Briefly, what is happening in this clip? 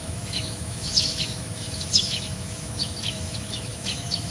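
Nature ambience: short bird chirps scattered throughout.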